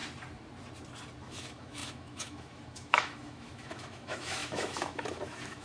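Light handling of a plastic refill ink bottle and its nozzle cap: one sharp plastic click a little over two and a half seconds in, then a few soft clicks and rustles about a second later, over a faint steady hum.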